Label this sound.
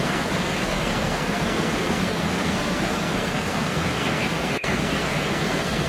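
waterfall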